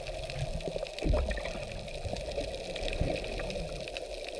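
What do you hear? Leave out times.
Muffled underwater sound from a camera just below the sea surface: steady water churning and bubbling.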